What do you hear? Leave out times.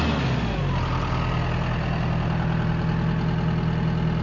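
John Deere 5085E tractor's four-cylinder diesel engine running steadily.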